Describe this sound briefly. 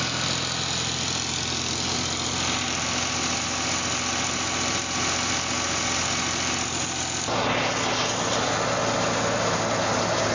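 New Holland Ghazi 65 hp tractor's diesel engine running steadily under load, belt-driving a thresher that is threshing mustard.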